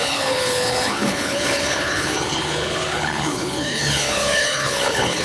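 Align T-Rex 600 nitro RC helicopter in flight, its two-stroke glow engine and rotors whining. The pitch keeps sweeping up and down as it manoeuvres.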